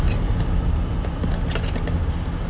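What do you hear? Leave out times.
Truck engine idling with a steady low hum, under scattered metallic clicks and clinks as a tow light bar is handled and set in place.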